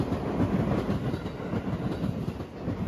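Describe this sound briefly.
Marine Liner rapid electric train running past close by: a rumble that builds up.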